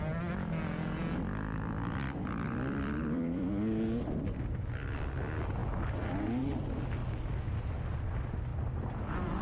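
TM 300 two-stroke motocross bike engine, heard from on board while riding. The revs climb for about two seconds, drop off sharply just past three and a half seconds in, and climb again briefly a couple of seconds later, over a heavy low rush of wind noise.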